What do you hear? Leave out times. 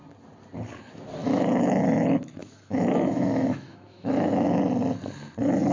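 Chocolate Labrador play-growling while tugging on a rope toy.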